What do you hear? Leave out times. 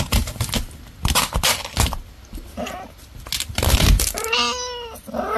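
Kittens mewing.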